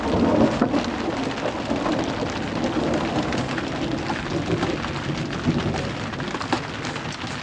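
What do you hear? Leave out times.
Cooking at a wood-fire hearth: a steady hiss with several sharp metal clinks of pots and a lid.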